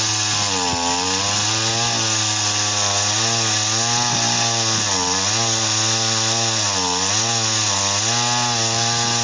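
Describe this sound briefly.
Petrol chainsaw mounted in a chainsaw mill, ripping a log lengthwise into planks.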